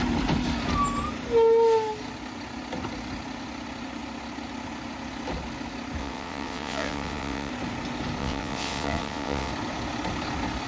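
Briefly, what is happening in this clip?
Mack LEU garbage truck pulling up and stopping.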